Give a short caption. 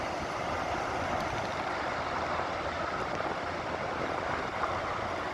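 Floodwater of the swollen Yellowstone River rushing past, a steady hiss of fast water, with wind buffeting the microphone.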